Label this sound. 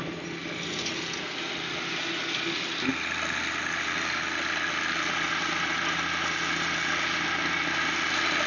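tractor engine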